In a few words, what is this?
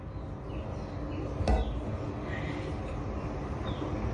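kitchen handling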